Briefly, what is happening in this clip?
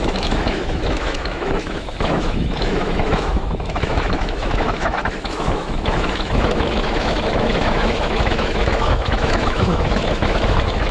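Wind buffeting a mountain-bike camera's microphone over the roll of knobby tyres on dirt and sandstone, with frequent knocks and rattles from a Scott Ransom full-suspension mountain bike riding down a rough trail.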